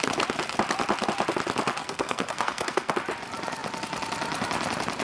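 Paintball markers firing in rapid streams, many shots a second from several guns overlapping, heaviest over the first three seconds or so and then thinner.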